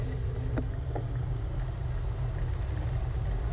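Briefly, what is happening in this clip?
Wind buffeting the microphone of a camera riding along on a moving bicycle: a loud, steady low rumble, with a little rolling road noise under it.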